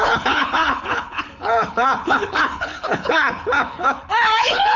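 A man and a woman laughing together in a run of short bursts that rise and fall in pitch.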